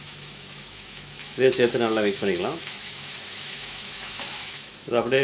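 Chopped flat beans sizzling as they fry in oil in a wok. The sizzle grows louder about one and a half seconds in and drops off sharply near the end.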